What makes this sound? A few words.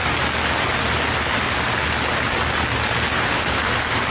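rain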